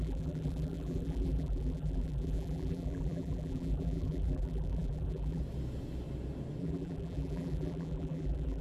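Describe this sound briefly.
Heavy truck's diesel engine running with a steady low drone as the lorry moves slowly along a narrow access road.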